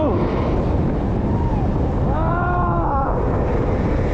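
Heavy wind rushing over the microphone as a downhill skateboard runs at speed, with spectators' long, drawn-out shouts rising and falling over it a few times.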